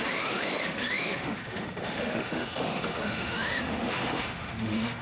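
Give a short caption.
Losi LMT radio-controlled monster truck on 2S power driving hard on dirt: its brushless electric motor and drivetrain whine, rising and falling as the throttle is worked, over tyres scrabbling on dirt. Several sharp knocks come from landings and the truck hitting the ground.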